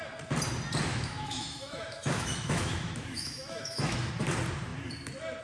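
A basketball bouncing on a sports-hall floor, four heavy thuds that ring on in the large hall, with short sneaker squeaks from players moving on the court.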